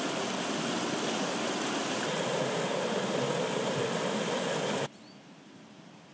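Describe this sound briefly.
Steady rushing of a rain-swollen river and its rocky tributary, with the level jumping up and down at edit cuts.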